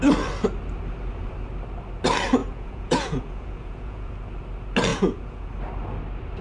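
A man coughing four times, harsh hacking coughs spaced a second or two apart.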